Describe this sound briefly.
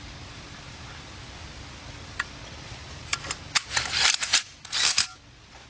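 Metal tools and parts clicking and clinking while a dial indicator mounting plate is fitted to a differential housing. There are a few single clicks.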